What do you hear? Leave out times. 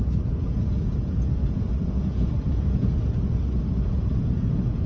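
Renfe Class S120 high-speed train running, a steady low rumble that holds unchanged throughout.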